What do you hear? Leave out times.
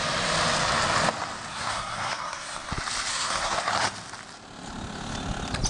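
A Ford sedan's tyres crunching over a gravel driveway as it pulls in slowly, with its engine running underneath.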